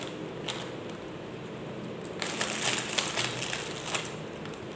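Thin clear plastic cover crinkling and crackling as hands press and smooth it down over tumblers, in irregular crackles that come thicker around the middle.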